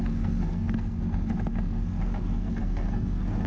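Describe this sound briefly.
Quicksilver Sport 2S ultralight aircraft's engine and propeller running steadily at an even power setting.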